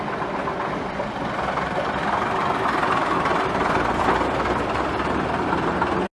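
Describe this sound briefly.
Vintage London Transport RT double-decker buses' diesel engines running and moving off, in several short segments broken by brief silent cuts.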